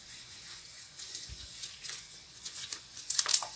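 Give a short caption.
Fluffy slime being stretched and squeezed by hand, giving a run of small wet clicks and crackles.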